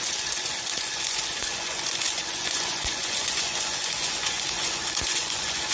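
Flux-cored arc welding on carbon steel: the arc sizzling steadily, with a few sharp pops of spatter. A louder steady hum comes in near the end.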